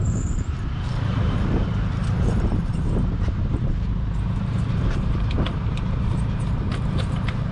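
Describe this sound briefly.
Sandstorm wind buffeting the microphone: a loud, steady low rumble.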